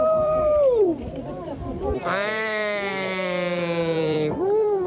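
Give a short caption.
People's voices making long, drawn-out wordless calls.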